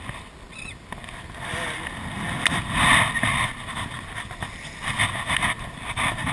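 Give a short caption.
Camera handling noise.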